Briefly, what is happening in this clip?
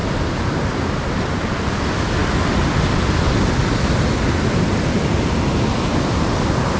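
Ocean surf breaking and washing up the sand, a steady rushing noise.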